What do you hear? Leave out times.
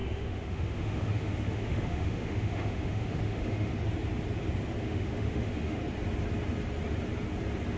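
Case IH 7240 combine running steadily while harvesting corn, heard from inside the cab.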